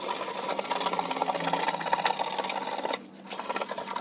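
Abrasive Scotch-Brite pad scrubbing the bare aluminum of a snowmobile tunnel by hand in quick strokes, a rasping rub. It breaks off briefly about three seconds in and resumes for a moment. This is the scuffing step that knocks down the sanding-sponge scratches before polishing.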